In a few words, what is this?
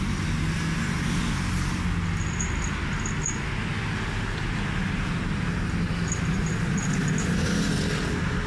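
traffic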